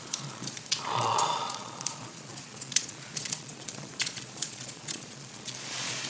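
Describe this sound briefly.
Wood fire burning in a fireplace, crackling with scattered sharp pops and snaps over a steady low hum.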